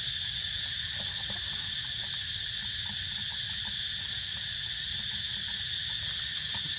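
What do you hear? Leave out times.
Steady, unbroken high-pitched chorus of insects, in several even layers of pitch, over a low rumble, with a few faint clicks.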